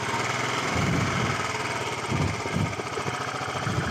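Royal Enfield 350's single-cylinder engine running at low revs as the motorcycle picks its way over a rocky dirt trail. A few heavier low pulses come about a second in and twice more a little after two seconds.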